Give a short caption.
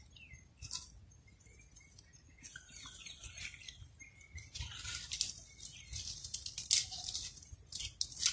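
Irregular bursts of rustling and crackling from dry brush and twigs being pulled and broken off bushes.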